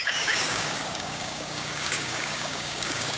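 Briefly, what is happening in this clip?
Steady surf and wind noise at the shoreline.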